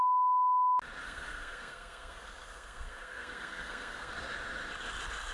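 A loud single-pitch beep lasting about a second, then the steady rushing of wind buffeting an action camera's microphone at skiing speed, deep in rumble, with the hiss of skis sliding over snow.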